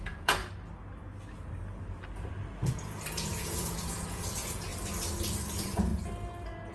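Kitchen tap running into a sink for about three seconds, starting and stopping fairly abruptly. A single sharp click comes shortly before it.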